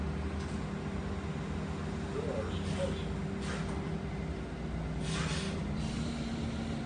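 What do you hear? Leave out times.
Cabin sound of a 2019 Nova Bus LFS city bus.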